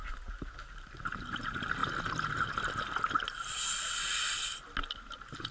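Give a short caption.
Scuba diver breathing underwater through a regulator.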